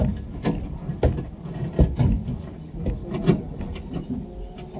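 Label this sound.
knocks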